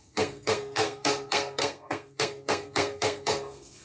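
About a dozen quick hammer blows on metal of a 150cc Lifan ATV engine being dismantled, about four a second, each with a short metallic ring. Typical of tapping a stuck engine part to free it.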